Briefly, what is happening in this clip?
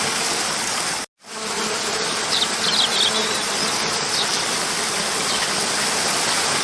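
Steady rush of a cascading forest waterfall, with a low steady hum under it and a few clusters of high chirps.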